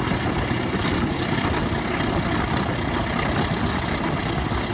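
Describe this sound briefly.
Diesel-hauled passenger train in motion: a continuous rumble of wheels on rail mixed with the CC203 diesel-electric locomotive's engine.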